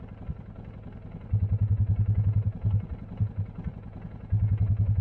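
John Deere tractor's diesel engine running, a steady low rumble that swells into loud, rapid low pulsing about one and a half seconds in, drops back after about a second, and comes up again near the end.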